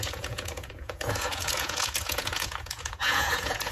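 Crinkly packaging bag being pulled and torn open by hand: a run of small crackles and clicks, with a louder crackling burst a little past three seconds in. The bag is stubborn and hard to open.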